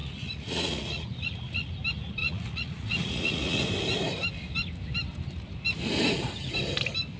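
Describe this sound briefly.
Rustling and scraping as a wire-mesh snake trap is worked into a nylon net bag, in a few short bursts.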